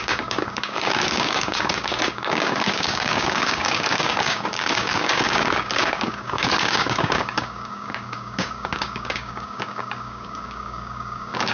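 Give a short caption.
Sealed plastic bag of Takis tortilla chips crinkling as it is picked up and turned over in the hands, in bursts with short pauses between.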